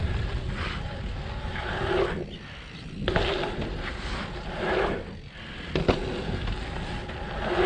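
Mountain bike riding fast over dirt jumps and a pump track: tyres rolling and scraping on dirt under a steady rumble of wind on the helmet microphone, rising and falling with the speed. A sharp knock from the bike comes about six seconds in and another near the end.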